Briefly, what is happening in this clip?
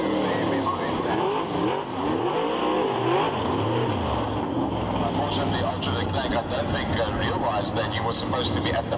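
V8 dirt-track race car engines running.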